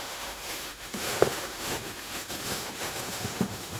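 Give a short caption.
Plastic bubble wrap crinkling and rustling as it is stuffed into a cardboard shipping box, with a few light knocks of cardboard.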